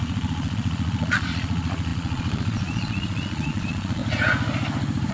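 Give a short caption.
A small engine running steadily in the background, a low drone with a fast even pulse.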